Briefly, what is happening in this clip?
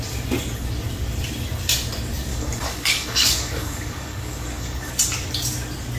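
Eating sounds.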